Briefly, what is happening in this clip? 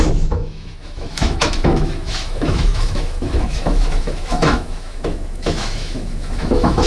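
Irregular knocks, scrapes and creaks as a heavy cast iron bathtub is worked into place on straps and wooden boards.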